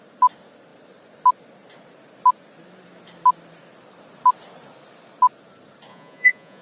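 Countdown-leader beeps: six short identical beeps, one each second, then a seventh beep at a higher pitch, with faint hiss between them.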